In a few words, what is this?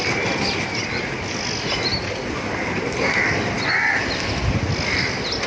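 crow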